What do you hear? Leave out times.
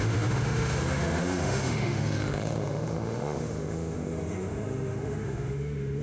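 Two motorcycles revving hard and accelerating away from a standing start, the engine pitch rising and dropping through the gears.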